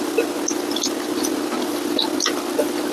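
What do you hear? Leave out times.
A person eating with their fingers: scattered soft mouth clicks and chewing smacks.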